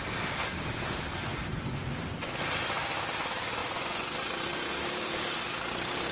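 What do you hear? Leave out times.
Single-cylinder Supermono race bike engine running loud and fast-pulsing on a warm-up, its pitch rising and falling with the throttle.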